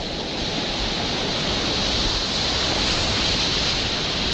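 Steady, loud rush of whitewater rapids on the Upper Youghiogheny River.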